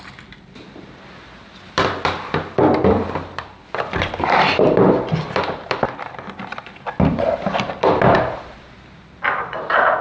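Handling noise from setting up a plastic desk-phone base: knocks and clicks as the unit, its cord and a power adapter are moved and plugged in on a wooden table, with some rustling. It starts after a couple of quiet seconds, with a few more clicks near the end.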